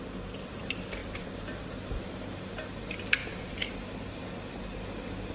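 Chopped mushrooms quietly sizzling as they sauté in a nonstick pan, with a few faint clicks.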